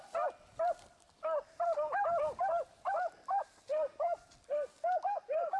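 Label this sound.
beagle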